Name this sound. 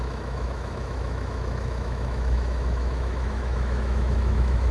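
truck engine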